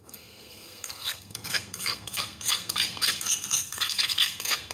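Utensil scraping and clinking against a bowl, emptying ground whole-spice powder into a pot of dal. The quick scrapes and clinks start about a second in and come several times a second.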